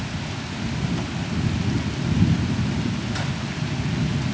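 Thunder rumbling low and rolling, swelling about two seconds in, over a steady hiss of rain.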